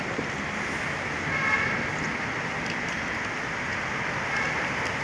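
Steady road traffic noise from cars moving along a city street, with a brief vehicle horn toot about one and a half seconds in.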